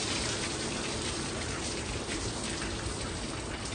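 Water from a hose spraying over a horse and splashing onto the wet concrete floor of a wash bay: a steady hiss and patter of water.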